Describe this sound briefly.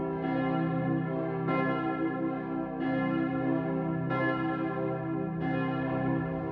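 The Martin-Luther-Kirche's church bells ringing in a steady peal.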